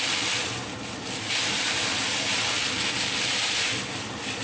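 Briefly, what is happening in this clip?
Frozen dumplings being taken from a plastic bag and dropped into a pot of broth: three bursts of rustling and splashing, with a few light clicks just before.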